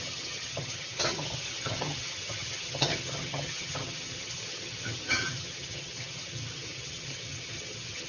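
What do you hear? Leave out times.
Garlic, onion and shrimp sizzling in hot oil in a wok, the sizzle starting as the garlic is tipped in. A metal spatula scrapes and taps against the pan at irregular moments as the food is stirred.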